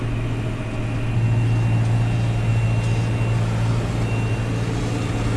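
Tractor engine running steadily under load while pulling a seed drill, heard from inside the cab as a low even hum, with a faint thin high whine.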